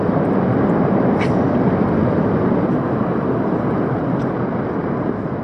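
Shallow river water running over rocks close to the microphone: a steady, even rush, with two faint ticks.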